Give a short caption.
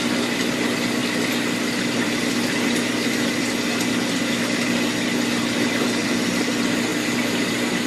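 Aquarium pump running with a steady low hum over the constant rush of circulating water.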